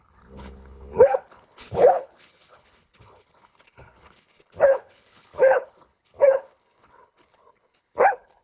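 Border collie barking, about seven sharp single barks at uneven intervals, with a short low growl just before the first. It is alert-barking at squirrels it cannot find.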